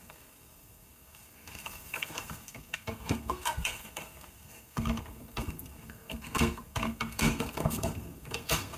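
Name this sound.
Lego pieces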